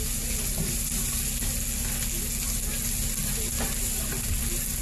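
Prawns and sliced onion sizzling steadily in a frying pan as they are stir-fried with a spatula, with a few faint scrapes and taps of the spatula.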